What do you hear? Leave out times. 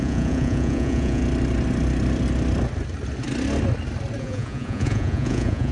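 Quad bike (ATV) engine running steadily while riding.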